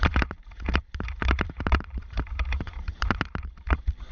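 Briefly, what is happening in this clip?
Downhill mountain bike descending a rough, rocky dirt trail at speed: the bike rattles and clatters continuously as the tyres and suspension hit rocks and roots, with a few short squeaks. A steady low rumble of wind buffets the camera microphone throughout.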